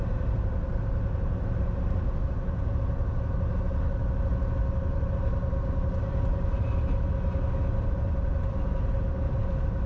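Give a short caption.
Volvo semi-truck driving at a steady speed: a constant low rumble of engine and road noise, with a steady hum on top that does not change.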